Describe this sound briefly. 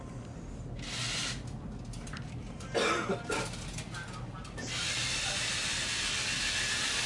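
A knife cutting and scraping jalapeños on a plastic cutting board, in short bursts.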